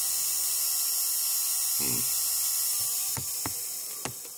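Small electric rotary carving tool running with a steady hum while carving wet fire agate, then winding down over the last second or so. A few sharp ticks sound near the end.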